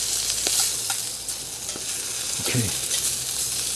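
Thick pork galbi sizzling as it fries in plenty of oil on a hot griddle, a steady hiss with a few faint clicks in the first second or so.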